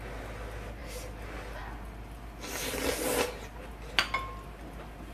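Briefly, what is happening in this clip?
Eating sounds.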